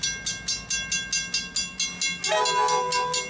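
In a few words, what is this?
train horn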